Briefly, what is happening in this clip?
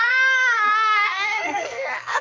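People laughing.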